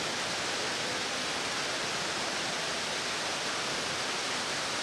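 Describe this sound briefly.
A waterfall's loud, steady rush of falling water, even and unbroken.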